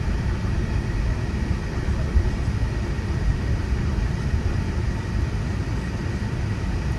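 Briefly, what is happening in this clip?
Airbus A380 cabin noise: a steady low rumble of the engines heard from inside the passenger cabin as the airliner taxis and lines up on the runway for take-off.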